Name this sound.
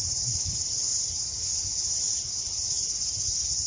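insects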